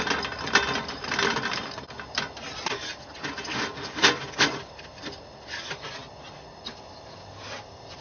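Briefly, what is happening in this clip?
Coleman gasoline camp stove's fuel tank being pressurised by hand.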